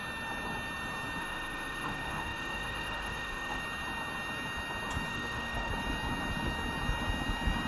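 Room tone: a steady hiss with several faint, steady high-pitched tones running through it.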